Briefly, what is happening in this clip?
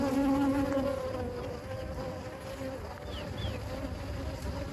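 Bee buzzing inside a dragon fruit flower while gathering pollen.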